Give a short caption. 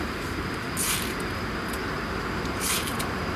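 Ferrocerium fire-starter rod struck with a scraper to light tinder.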